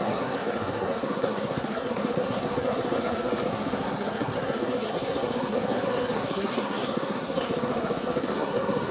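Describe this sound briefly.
A small motor running with a steady, unchanging hum, the drive of a lure-coursing machine pulling the lure line across the field. Birds chirp faintly now and then.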